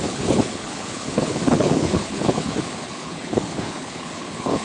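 Storm wind rushing and gusting through the trees, buffeting the microphone, with swells as the gusts come. A faint steady whistling tone comes in near the end.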